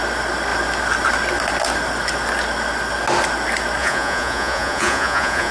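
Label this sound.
frying pan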